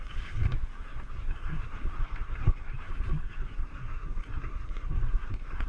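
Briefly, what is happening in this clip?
Riding a mountain bike over a rocky trail and a gravel track, heard from a camera on the bike or rider. Wind rumbles heavily on the microphone, the tyres crunch over stones and gravel, and the bike rattles and knocks over the bumps.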